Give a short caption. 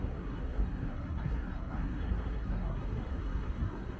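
Steady road-traffic noise from cars driving on the bridge roadway below, a low rumble that swells and falls.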